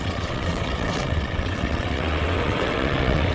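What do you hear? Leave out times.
JCB 535-95 telehandler's diesel engine running steadily.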